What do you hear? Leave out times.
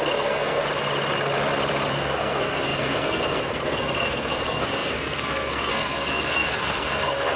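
PZL-Świdnik W-3A Sokół twin-turbine helicopter in flight, its rotor and engines running steadily.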